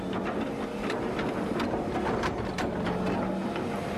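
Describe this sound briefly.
Diesel engine of a digging machine running steadily while it digs, with irregular clanks and scrapes of the bucket working the ground.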